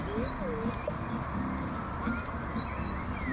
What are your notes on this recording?
weekend at the gardens, people playing jazz, birds and kid singing